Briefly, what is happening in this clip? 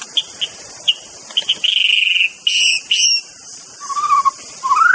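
White-rumped shama singing.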